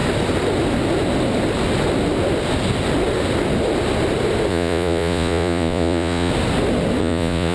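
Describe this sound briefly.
Ski-Doo snowmobile engine running steadily at trail speed, its pitch wavering a little, over wind and track noise at the rider's helmet.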